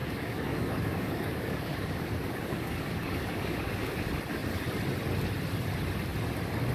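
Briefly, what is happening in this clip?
Steady rain falling on a wet street, paving and puddles, with wind.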